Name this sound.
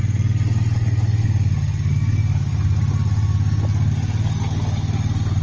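utility vehicle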